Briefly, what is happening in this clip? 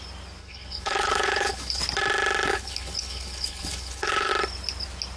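Male frigatebird at display, its red throat pouch inflated, giving short pulsed drumming calls.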